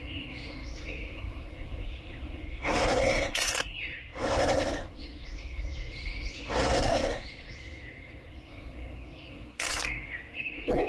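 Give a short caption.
Small birds chirping and twittering continuously.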